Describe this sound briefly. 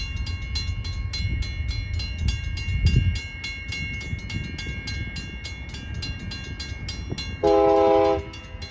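Railroad crossing signal bell ringing steadily.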